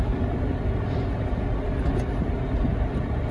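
Steady low hum inside the cabin of a parked Mazda3 with the car running: engine idling and the ventilation fan blowing.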